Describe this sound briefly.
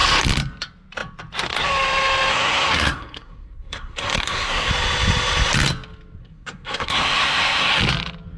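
Cordless impact wrench spinning the wheel spacer's nuts down onto the truck's hub studs, only snugging them.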